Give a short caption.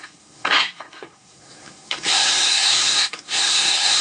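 Cordless drill boring confirmat screw holes into the edges of 18 mm melamine chipboard panels through a drilling jig.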